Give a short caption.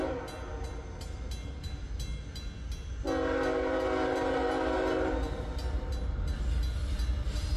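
An approaching Iowa Interstate locomotive sounds its air horn for a grade crossing in a series of long and short chord blasts.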